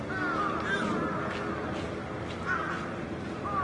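Crows cawing: several short calls spread through the few seconds, over a steady background hum of ambient noise.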